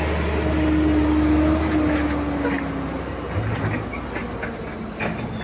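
Heavy-equipment diesel engine running steadily with a low hum and a whining tone that sinks slightly partway through. A few sharp knocks come near the end.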